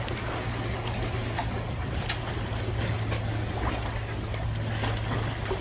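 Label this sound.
boat engine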